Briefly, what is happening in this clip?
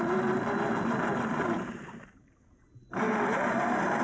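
MST CFX RC crawler's brushed electric motor (RC4WD 20T) and geared drivetrain whining, the pitch rising and falling with the throttle.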